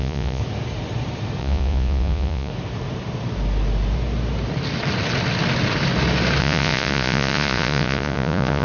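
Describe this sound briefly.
Automatic car wash heard from inside the car: a steady low rumble of the wash machinery, with water spraying onto the car body.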